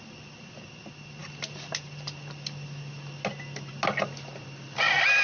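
A few knocks and clicks as the drill is set against the 2x4, then about five seconds in a cordless drill starts with a loud, steady whine, driving a wood screw through the 2x4 into the post.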